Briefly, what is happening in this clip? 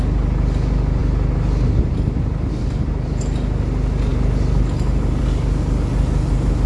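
A vehicle engine running steadily with a low hum.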